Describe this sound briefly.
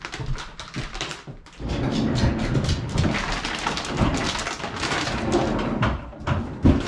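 Plastic grocery bags and food packaging rustling and crinkling as they are handled, with frequent knocks and thunks of boxes being set down and packed into a freezer drawer.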